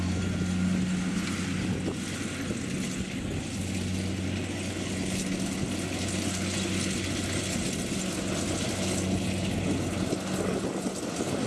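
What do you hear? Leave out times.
Kubota crawler rice combine harvester running as it harvests, a steady engine drone mixed with the noise of its cutting and threshing gear.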